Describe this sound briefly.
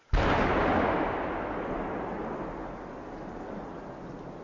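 A missile fired from a warplane exploding close by.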